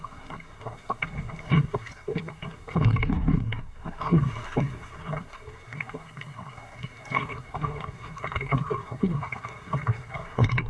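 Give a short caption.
Water slapping and splashing against a plastic kayak hull under way on a shallow river.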